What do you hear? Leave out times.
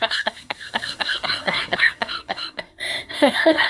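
A person laughing hard in three long fits of rapid pulses, with short breaks between them.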